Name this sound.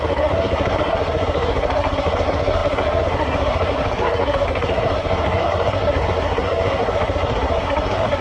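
motorcycle engine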